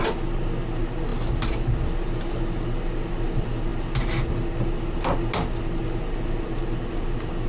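Hands opening and handling a small cardboard box of trading cards: a few short taps and clicks of the box, the loudest about five seconds in, over a steady background hum.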